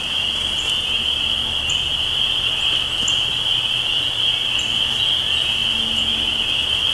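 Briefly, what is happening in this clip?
A steady high-pitched chorus of calling insects, like crickets.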